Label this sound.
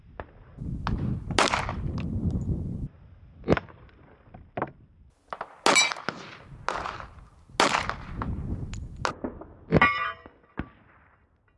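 pistol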